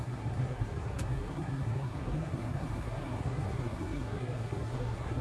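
Steady low road and engine rumble inside the cabin of a 1976 Cadillac Seville cruising at an even speed, with one faint short tick about a second in.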